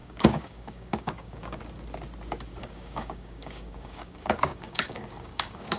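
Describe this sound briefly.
Scattered light clicks and taps of fingers handling a cardboard toy box with a plastic window, irregular.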